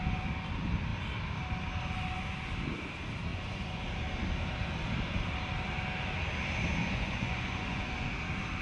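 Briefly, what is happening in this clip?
Airbus A320-family airliner taxiing.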